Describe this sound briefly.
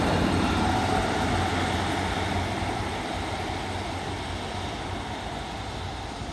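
A train running through the station.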